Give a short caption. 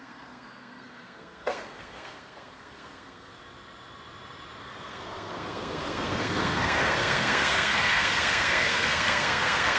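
Electric multiple-unit passenger train passing over a level crossing.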